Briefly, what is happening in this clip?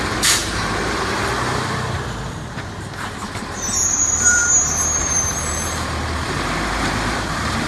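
Automated side-loader recycling truck working a curbside cart: the diesel engine runs under hydraulic load while the lift arm dumps the cart, with repeated bangs and clatter from the cart and the falling recyclables. Several short air-brake hisses are heard, and later the engine's pitch rises as the truck pulls away.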